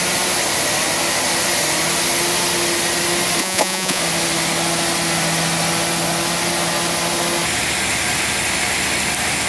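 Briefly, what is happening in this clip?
Large sawmill band saw machinery running with a steady low drone.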